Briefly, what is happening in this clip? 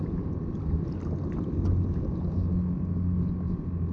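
Wind buffeting the microphone on open water, a steady low rumble, heard from a kayak.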